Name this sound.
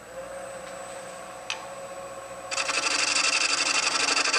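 wood lathe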